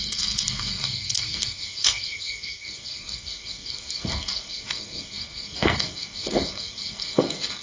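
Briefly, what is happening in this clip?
Insects chirring in a steady, fast-pulsing high drone.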